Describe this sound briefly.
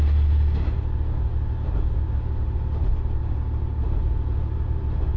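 Inside a JR Shikoku 1500 series diesel railcar cruising at about 80 km/h: the steady running drone of its Komatsu SA6D140HE-2 diesel engine and its wheels on the rails, with a steady high whine and occasional sharp knocks.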